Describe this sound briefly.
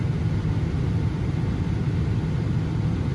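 Steady cabin noise inside a Boeing 757-200 in flight on its descent: a loud, even rumble of engines and airflow over the wing, with a few faint steady tones above it.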